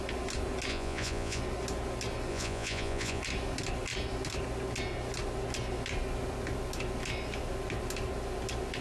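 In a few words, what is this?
jukebox selector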